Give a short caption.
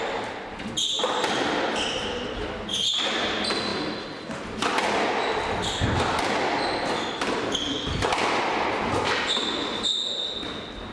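Squash rally.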